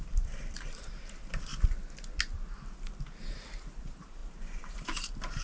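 Cooking over a wood fire: irregular small crackles and clicks from the fire and the aluminium pot of lentils, with a ladle stirring in the pot at the start.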